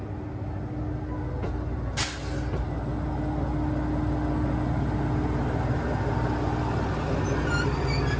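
ET122 diesel railcar rolling slowly into the platform with its engine droning steadily. About one and a half seconds in there is one short, loud burst of air hiss from the brakes, and near the end the brakes start to squeal thinly as it slows to a stop.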